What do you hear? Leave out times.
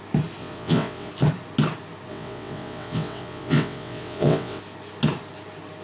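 A fork stabbing into a raw sweet potato on a wooden chopping board.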